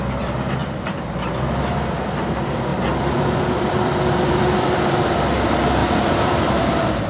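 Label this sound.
backhoe loader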